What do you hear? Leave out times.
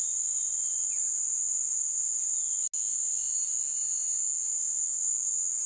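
A chorus of insects giving a steady, loud, high-pitched drone.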